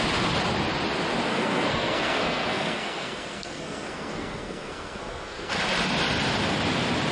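Baltic Sea surf washing in at the shoreline in two surges. The first breaks just after the start and eases off over several seconds; the second breaks suddenly about five and a half seconds in, then recedes.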